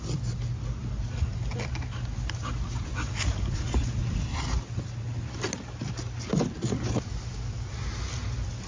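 A person panting after exercise, over a low steady rumble, with crackling and a few sharp snaps as cecropia fruit spikes are handled and pulled from the tree, the loudest snap about six and a half seconds in.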